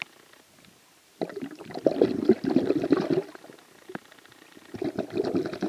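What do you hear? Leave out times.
Underwater breathing of the diver or snorkeler filming.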